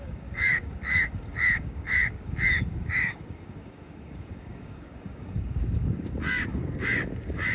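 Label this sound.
crow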